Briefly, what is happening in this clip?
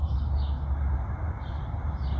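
Small birds chirping in a quick, continuous stream of short notes.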